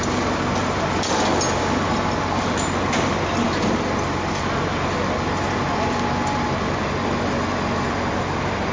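Steady drone of a crane's diesel engine while it lifts a large sign, over a wash of street traffic noise, with a few faint clicks.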